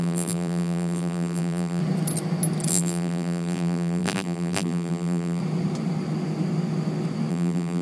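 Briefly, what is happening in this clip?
Steady airliner cabin hum.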